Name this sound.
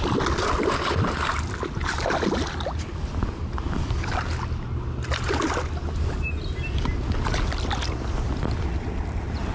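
fish splashing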